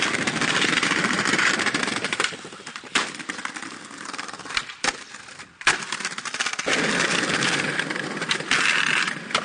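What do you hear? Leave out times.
Skateboard wheels rolling, broken by many sharp clacks of the board hitting the ground, across several spliced clips whose sound changes abruptly.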